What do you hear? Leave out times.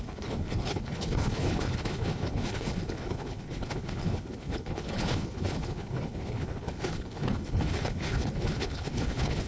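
Wind buffeting an ice-fishing tent: a steady rustling rush with irregular sharp flaps and knocks of the tent fabric.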